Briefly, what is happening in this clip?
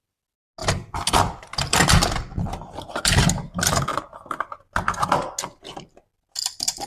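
Die-cast toy cars and their cardboard boxes being handled inside a cardboard box: irregular clicks, knocks and short scrapes as the cars are picked up, set down and slid against each other and the cardboard.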